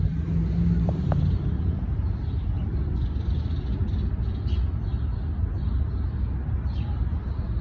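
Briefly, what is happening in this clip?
Steady low rumble of distant city traffic.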